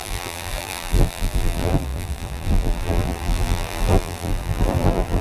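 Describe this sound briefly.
Wind buffeting the microphone over the rush and slap of choppy water against a sailing catamaran's hulls as it sails fast, with repeated brief gusty surges.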